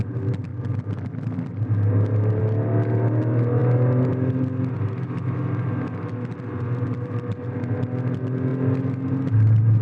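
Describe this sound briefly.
Porsche 996 GT3's 3.6-litre flat-six engine heard from inside the cabin, running hard on track.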